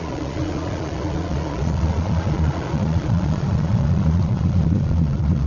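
Loud steady low rumble of outdoor background noise, with a faint hum during the first half.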